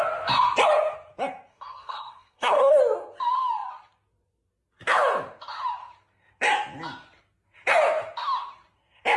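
A Shiba Inu barking in short, sharp woofs at a plush duck toy, about ten barks at uneven intervals, with softer, shorter sounds between some of them.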